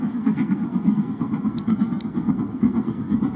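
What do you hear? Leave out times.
Southern Railway Q class 0-6-0 steam locomotive No. 30541 working a train, a steady rumble of exhaust and running gear that grows louder as it draws near.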